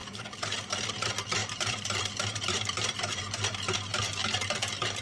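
Wire balloon whisk beating a runny egg-and-oil cake batter in a glass bowl, a quick, uneven run of clicks as the wires knock the glass.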